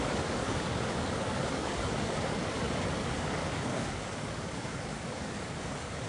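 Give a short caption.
Mountain stream rushing over rocks and boulders, a steady noise of close white water.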